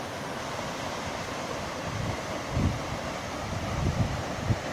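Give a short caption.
Dalfazer waterfall, a tall cascade pouring down a rock face, rushing in a steady, dense roar of falling water, with a few brief low thumps.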